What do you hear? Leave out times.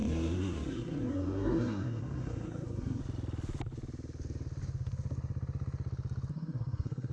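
Four-stroke single-cylinder enduro motorcycle being ridden, its engine revving up and dropping back again and again as the throttle is worked, with a few sharp knocks.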